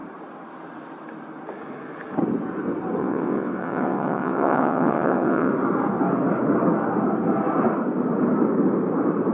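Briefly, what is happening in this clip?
Twin-turboprop British Aerospace Jetstream 32 with its Garrett TPE331 engines running with a steady high whine.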